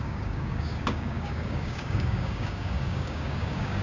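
Steady low background rumble, with a light click about half a second in.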